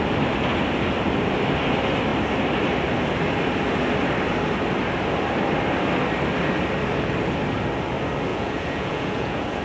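Steady rumbling noise of strong wind on the microphone mixed with the Kuroshio Maru ferry's engines running as it manoeuvres alongside the pier, with faint steady hums; it eases a little near the end.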